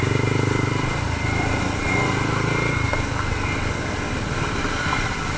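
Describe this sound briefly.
Motorcycle engine running at low revs as the bike slows to a stop.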